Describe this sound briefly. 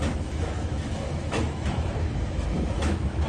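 Coal train's wagons rolling past at close range: a steady low rumble with the clickety-clack of wheels striking rail joints, in bunches.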